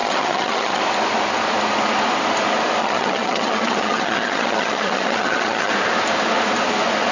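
Steady low hiss of room and microphone noise, with a few faint ticks.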